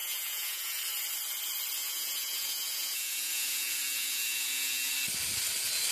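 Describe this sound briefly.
A few knocks.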